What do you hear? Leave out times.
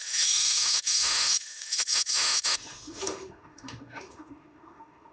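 Drill-press hole saw cutting through a metal block.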